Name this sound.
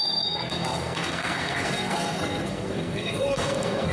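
whistle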